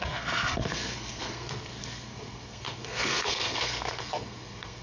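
A few faint, scattered clicks and taps from a computer mouse and keyboard.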